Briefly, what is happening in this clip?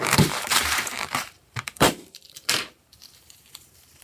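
Hands squeezing and rubbing a filled rubber balloon: irregular bursts of crackling, squeaking rubber and sharp clicks.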